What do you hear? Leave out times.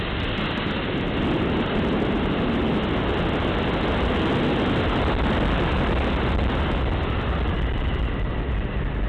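Model airplane's motor and propeller heard from the onboard camera, with heavy wind noise on the microphone.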